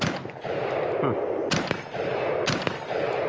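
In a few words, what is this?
rifle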